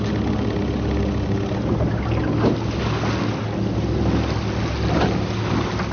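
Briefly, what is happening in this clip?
Wind and water splashing around a small sailboat under way.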